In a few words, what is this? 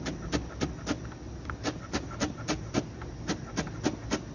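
clicking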